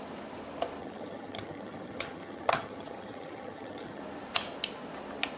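Corsair DDR4 memory module being pushed into a motherboard DIMM slot, the plastic retention latches snapping shut: a handful of sharp clicks, the loudest a double click near the middle and another a little later.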